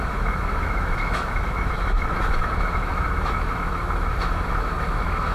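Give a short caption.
Fishing boat engine running steadily at idle, with a few light knocks on deck.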